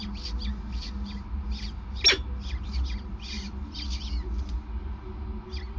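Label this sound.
falcon chick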